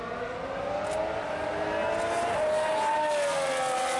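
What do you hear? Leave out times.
Formula One car's engine going past on the track.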